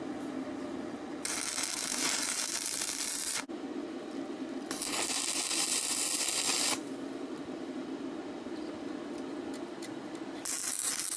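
Stick (SMAW) arc welding: the electrode arc crackles and sizzles in four short welds of one to two seconds each as brackets are tacked onto steel plate, the first ending just after the start and the last starting near the end. A steady low hum runs underneath between the welds.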